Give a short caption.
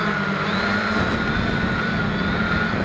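SK450KK2 quadcopter's four brushless motors and propellers buzzing in flight, heard from a camera mounted on the quad. The whine wavers up and down with the throttle, and a few times it drops sharply and climbs back again.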